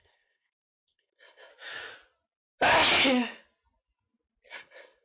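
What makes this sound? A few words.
sneeze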